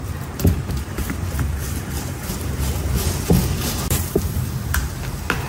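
A few short, light knocks and clicks over a low hum, about five in all, the loudest nearly three and a half seconds in.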